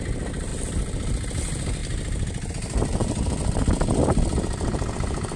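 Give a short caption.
Small fishing boat's long-shaft outboard engine running steadily, with a few brief knocks or splashes over it.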